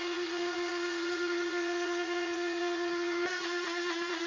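Electric blade spice grinder running at a steady high-pitched whine, grinding whole coriander and cumin seeds, with a brief hitch about three seconds in.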